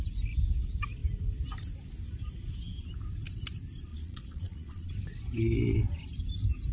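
Outdoor paddy-field ambience: a fluctuating low rumble with faint, scattered bird chirps. A short, low pitched call comes about five and a half seconds in.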